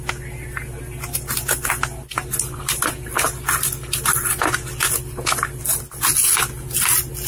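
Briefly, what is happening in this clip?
A paper-card and plastic blister package being torn open by hand.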